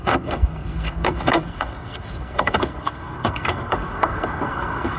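Plastic tow-mirror cap being pushed onto the mirror housing by hand: several sharp clicks and knocks as its tabs seat and snap into place, the loudest about one and a half seconds in.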